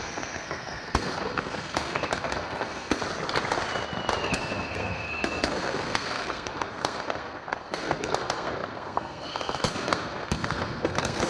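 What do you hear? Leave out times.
Many fireworks going off at once: continual bangs and crackling of firecrackers and rockets.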